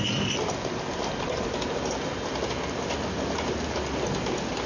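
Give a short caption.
Garden-scale model train running on its track.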